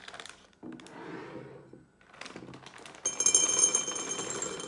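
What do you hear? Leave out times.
A plastic snack packet crinkling and tearing open in repeated bursts as it is handled.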